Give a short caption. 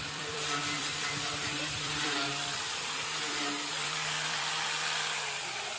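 Corded electric power tool running steadily against rusty metal, with a steady motor whine over a rough scraping hiss as it strips rust off the tricycle's steel sidecar frame.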